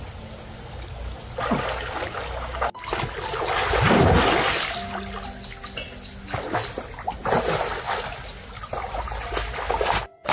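Stream water sloshing and splashing as a swimmer ducks under and pushes through the water, swelling to a loud gush about four and a half seconds in, with smaller splashes later. The sound breaks off abruptly twice.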